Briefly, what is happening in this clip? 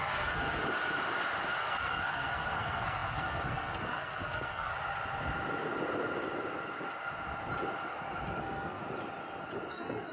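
Boeing KC-135R Stratotanker's four CFM56 (F108) turbofan engines as the tanker flies low past on landing approach.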